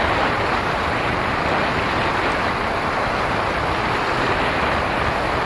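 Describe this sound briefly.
Loud, steady wind noise buffeting the microphone of a camera riding along on a moving bicycle.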